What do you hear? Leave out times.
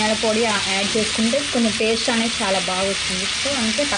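Mutton pieces frying in oil in a kadai, a steady sizzle.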